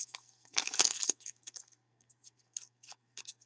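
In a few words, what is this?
card pack wrapper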